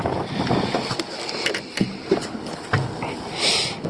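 Wind buffeting the microphone and choppy water slapping against a small fishing boat's hull, with a few light clicks and knocks and a short hissing burst near the end.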